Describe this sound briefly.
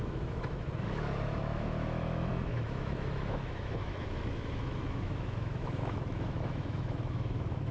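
Motorcycle engine running steadily under way on an open road, with the engine note rising now and then with the throttle and wind rushing over the microphone.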